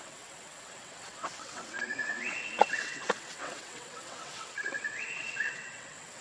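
Two short, faint, high-pitched animal calls about three seconds apart, each a few flat notes stepping up and down in pitch. Two sharp clicks fall between them, the loudest sounds here.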